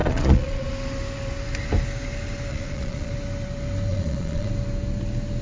Sound effects > Vehicles
VEHDoor-Samsung Galaxy Smartphone Car, Electric Sunroof, Open Nicholas Judy TDC
An electric car sunroof opening.
electric, Phone-recording, car, open, sunroof